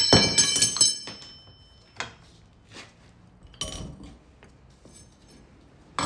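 Metal tools and bike parts clinking and clattering as they are handled, with a burst of ringing metallic clinks at the start, then a few single clicks and knocks spaced over the next few seconds.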